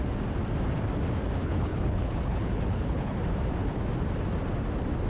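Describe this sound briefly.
Piper Pacer's engine and propeller droning steadily in cruising flight, heard through heavy wind rush over a microphone mounted outside on the wing.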